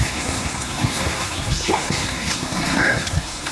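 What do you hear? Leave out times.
Footsteps on a concrete path, a faint run of irregular short clicks and scuffs.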